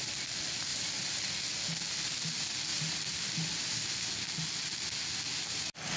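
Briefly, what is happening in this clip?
Steak and garlic cloves sizzling steadily in a hot frying pan.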